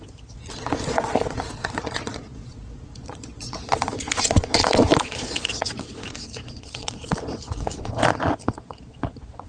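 Wires and plastic wiring-harness connectors being handled under a car's dashboard: rustling and crackling in three bouts, with several sharp clicks, the loudest about four and a half seconds in.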